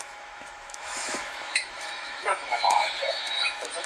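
A person's voice, faint, in short broken snatches of speech, with a few small clicks.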